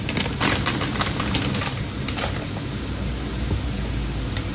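Hot mustard oil sizzling in a frying pan with browned garlic and curry leaves, full of small quick crackles and pops: a tadka being tempered.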